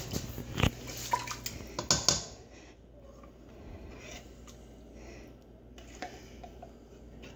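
A spoon clinking and scraping against a tin can as condensed cream of chicken soup is scooped out into a pot of broth. There are a few sharp clicks in the first couple of seconds, the loudest about a second in, then it goes quieter.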